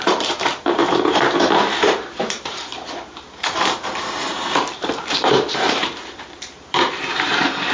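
Utility knife slitting the packing tape along the top of a cardboard box, in irregular scraping strokes with the cardboard crackling and a few sharp clicks.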